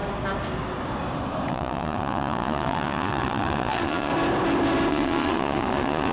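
Heavy trucks driving past, with steady engine and road noise. A truck horn sounding at the very start cuts off after a moment.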